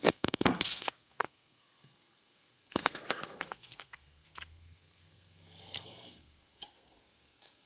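Sharp clicks and knocks of a phone camera being handled and set in place, in a cluster at the start and again about two and a half seconds in, followed by a faint low hum lasting a few seconds.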